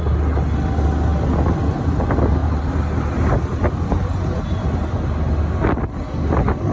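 Motorcycle engine running steadily on the move, with wind on the microphone and a few short knocks.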